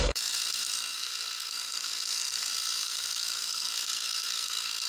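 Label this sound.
machine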